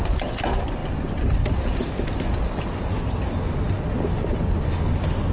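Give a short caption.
Mountain bike rolling along a dirt trail, heard from a handlebar-mounted camera: steady wind rumble on the microphone over tyre noise.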